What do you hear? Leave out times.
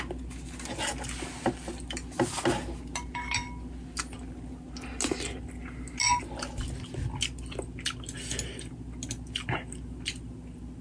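A person chewing a mouthful of rice soaked in ramen broth close to the microphone, with scattered short clicks of a spoon against a bowl.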